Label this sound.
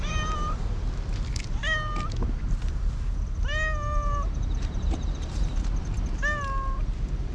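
cat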